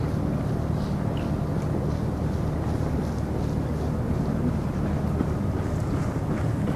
workers attach towboat to coal barges, cracking ice of the frozen spree river, promenaders
the city, the country & me: january 26, 2014
Berlin, Germany, 26 January